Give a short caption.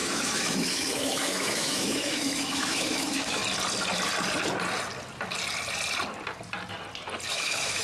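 Water running and swirling in the bowl of a 1963 Briggs toilet while its tank refills after a flush.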